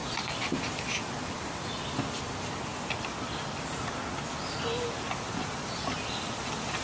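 Samoyed puppies playing, with a few faint squeaks and a cluster of short clicks about half a second in, over a steady background hiss.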